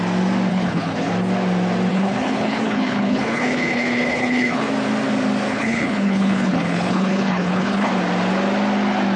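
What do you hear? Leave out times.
Hot rod roadster engine idling steadily.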